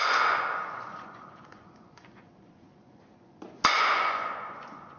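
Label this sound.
softball bat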